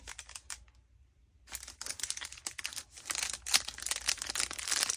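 Cellophane sleeve on a cigar crinkling as it is handled: a few light clicks at first, then after a short pause a dense, continuous crinkling for about three and a half seconds.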